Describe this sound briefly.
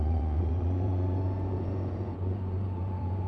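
Car gearbox whining while driving, heard inside the cabin over a steady low engine drone.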